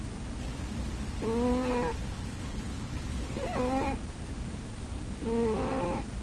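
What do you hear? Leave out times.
Sleeping cat snoring faintly.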